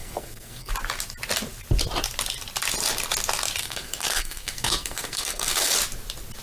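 A foil trading-card pack wrapper being torn open and crinkled by hand: scattered crackles that build into dense crinkling, loudest about five and a half seconds in.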